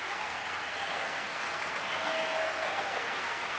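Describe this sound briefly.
Audience applauding.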